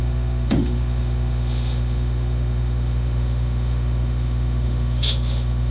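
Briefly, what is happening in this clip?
Steady low hum filling a small room, as on a room-camera recording.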